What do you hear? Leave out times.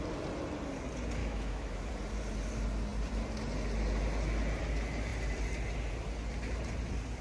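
Red articulated city buses running close by on a wet street, over a steady low traffic rumble.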